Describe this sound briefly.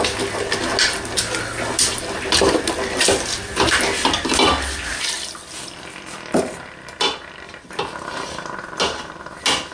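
Wooden spoon stirring a thick white sauce in a stainless steel pot, scraping and knocking irregularly against the pot.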